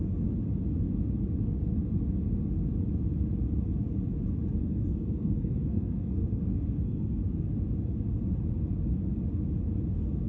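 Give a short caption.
Steady low rumble of jet airliner cabin noise, engines and airflow, heard from inside the cabin during the descent to landing.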